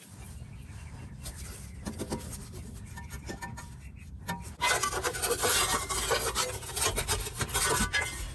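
Gloved hand rubbing and scraping against the greasy steering rack and its rubber boot, a scratchy rasp that gets louder and busier, with sharp clicks, from about four and a half seconds in.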